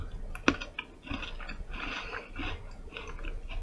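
An Oreo cookie wafer being bitten and chewed: a crisp snap a little under a second in, then irregular crunching.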